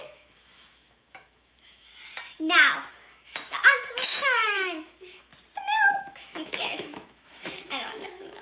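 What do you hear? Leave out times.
Metal spoon clinking and scraping as cocoa powder is scooped from a tin and tapped into a stainless steel jug, in scattered light taps.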